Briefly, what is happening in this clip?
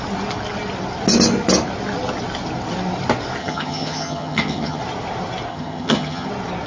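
Cubed potatoes scraped from a bowl with a wooden spoon and dropped into a pot.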